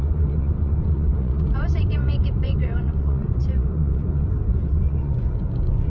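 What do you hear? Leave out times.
Car interior while driving: a steady, low road and engine rumble in the cabin.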